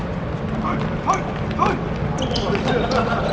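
Short shouted calls from players and onlookers over a steady background din, with light thuds of a football being dribbled and kicked on a hard court surface.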